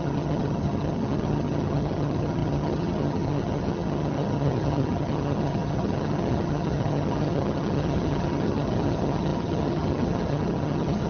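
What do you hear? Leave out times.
Car driving at a steady road speed, heard from inside the cabin: steady engine and road noise.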